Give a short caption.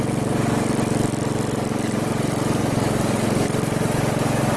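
1969 Chevy Malibu's engine running steadily.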